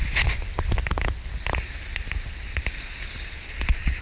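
Low wind rumble on the microphone, with scattered sharp clicks and taps and a faint hiss.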